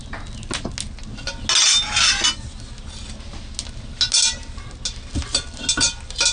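A metal cooking pot and plate clattering as the pot is set on a mud stove over a straw fire, with two loud bouts of clanking, one about one and a half seconds in and a shorter one near the middle. Small scattered clicks of the burning straw crackling run between them.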